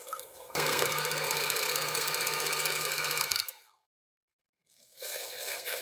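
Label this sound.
hand mixer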